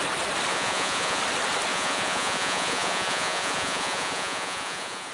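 Water rushing and splashing down a small rocky waterfall, a steady even rush that fades away near the end and then cuts off.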